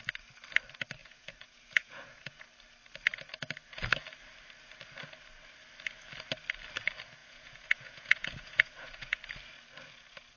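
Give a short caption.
Downhill mountain bike clattering over a rough dirt trail: a constant rapid rattle of clicks and knocks from the bike's parts, with a few heavier thumps from bumps.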